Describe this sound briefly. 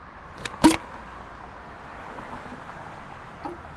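Gas-pump nozzle filling a boat's fuel tank.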